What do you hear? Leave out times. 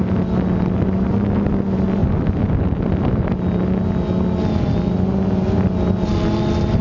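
DJI Phantom 2 quadcopter's motors and propellers buzzing steadily in flight, heard from the camera on board.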